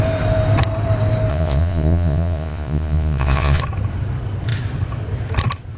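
Steady low rumble of riding a bicycle along town streets and brick paving, with wind on the microphone and a few sharp rattles and clicks, the loudest cluster about three and a half seconds in. A steady whine fades out about two and a half seconds in.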